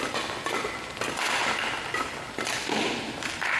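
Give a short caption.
Badminton rally: rackets hitting a shuttlecock in a quick run of sharp cracks, with footwork on the court.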